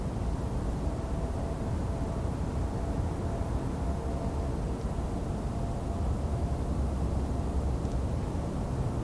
Berlin: Vermessungspunkt Friedel- / Pflügerstraße - Klangvermessung Kreuzkölln ::: 03.11.2011 ::: 02:38
Berlin, Germany, 3 November 2011, 02:38